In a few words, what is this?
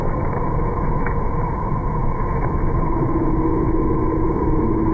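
ambience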